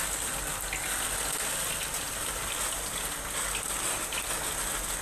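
Jaggery syrup with oil at a boil in a pot, a steady bubbling with a dense crackle of small pops, as bundles of thin semolina vermicelli are lowered into it.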